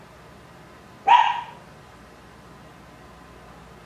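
A dog barking once, a single short bark about a second in.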